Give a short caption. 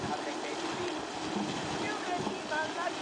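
Large fountain jet spraying and falling back into its basin: a steady rush of water. People's voices talk on and off over it.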